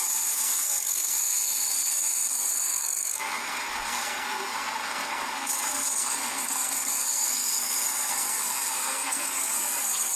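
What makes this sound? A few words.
wood lathe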